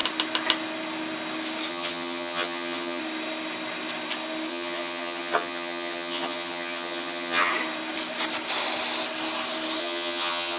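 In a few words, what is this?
spray can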